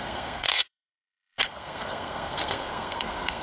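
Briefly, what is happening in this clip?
Camera handling noise between clips: a low steady hiss with scattered small ticks.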